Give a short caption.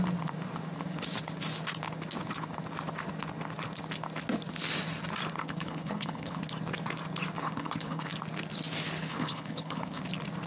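Close-miked mouth sounds of eating frozen ice cream from a squeeze tube: wet sucking, smacking and small bites, in scattered short bursts over a steady low hum.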